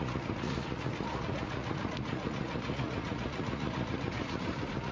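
An engine idling close by: a steady, rapid pulsing that runs on without a break.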